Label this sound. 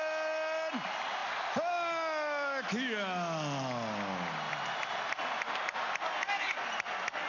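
ring announcer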